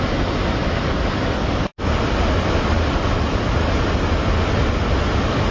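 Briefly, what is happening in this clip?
Steady, loud rushing of floodwater pouring through the open gates of Rawal Dam's spillway, with rain falling, broken by a few brief gaps.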